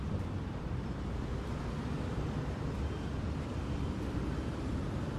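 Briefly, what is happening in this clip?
Steady road traffic at a busy city intersection, with cars, a bus and scooters passing.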